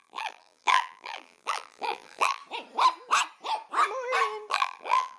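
Chihuahua barking at a sleeping child to wake him: a fast run of short, high-pitched barks, about two or three a second, with one longer, lower bark near the middle.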